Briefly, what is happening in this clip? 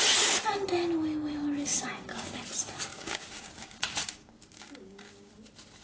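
Sheets of paper torn by hand.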